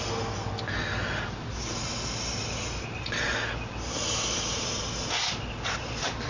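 A man breathing audibly, hissy breaths coming and going every second or two, over a steady low hum, with a short sharp snort about five seconds in.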